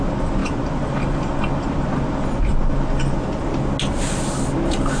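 A person eating sushi close to the microphone: quiet chewing with scattered small clicks, a low thump about two and a half seconds in and a sharp click about four seconds in.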